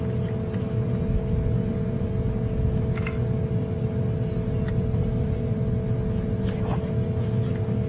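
A steady hum over a low rumble, with a few faint ticks.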